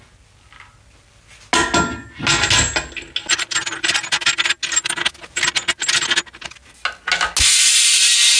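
Metal clanks and clicks as a pressure pot's lid is set in place and its wing-nut clamps are swung over and tightened. Near the end a steady hiss starts: compressed air filling the pot.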